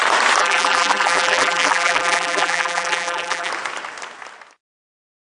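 Audience applauding, dense clapping that eases off slightly and then cuts off abruptly about four and a half seconds in.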